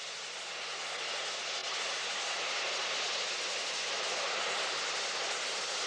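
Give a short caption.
Steady hiss of steam from a standing BR Standard Class 9F 2-10-0 steam locomotive in steam.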